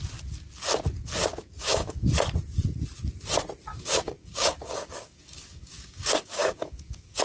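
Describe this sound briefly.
Cleaver chopping fresh green herbs on a wooden cutting board.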